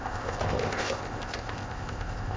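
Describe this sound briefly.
A 2016 Toyota Tacoma crawling at walking pace over a rough dirt road, heard from inside the cab: a steady low engine hum over tyre and road noise.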